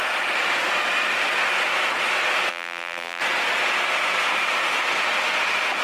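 Mercedes-Benz LA 911 B short-bonnet truck driving at a steady speed: its diesel engine running with tyre noise on asphalt, a steady even sound with no change in pitch or level.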